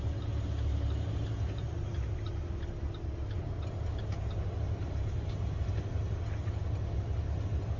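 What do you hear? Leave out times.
Steady low drone of an International semi-truck's MaxxForce 13 diesel engine and tyres on wet highway, heard from inside the cab at cruising speed.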